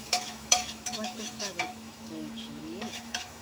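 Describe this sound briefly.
A spatula stirring and scraping minced garlic around a stainless steel wok, with frequent sharp irregular clicks of the spatula on the metal over a light sizzle of the garlic frying.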